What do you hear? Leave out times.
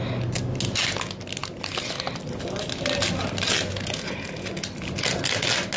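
Foil wrapper of a Pokémon trading card booster pack being torn open and crinkled by hand.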